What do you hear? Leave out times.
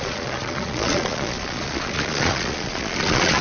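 Wind buffeting the microphone over the wash of sea water around a small sailing catamaran under way, with the noise swelling louder a few times.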